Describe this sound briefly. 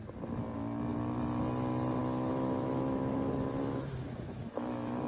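Four-wheeler (ATV) engine running under way, holding a steady pitch for long stretches with brief changes of throttle.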